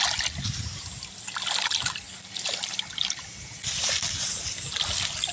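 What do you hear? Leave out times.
Shallow muddy water sloshing and splashing in irregular bursts as hands grope through it and the mud beneath, feeling for fish.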